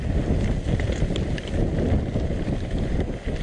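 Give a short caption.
Wind buffeting an action camera's microphone as a mountain bike rides fast down a dirt trail, with tyres rumbling over rough ground.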